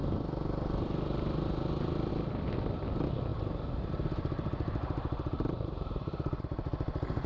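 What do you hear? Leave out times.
A 450 cc Triton quad's engine running as it rides slowly in traffic.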